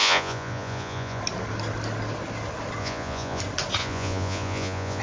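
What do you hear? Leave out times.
Fillet knife working into the tough, sandpapery skin of a triggerfish on a cutting board.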